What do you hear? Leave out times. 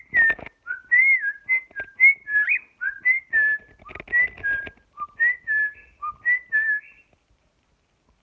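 Cockatiel whistling a warbling string of short notes that glide up and down in pitch, in two long runs with a short pause between.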